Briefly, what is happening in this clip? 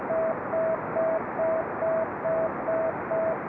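Unidentified 432.075 MHz beacon heard through an amateur radio receiver in CW mode.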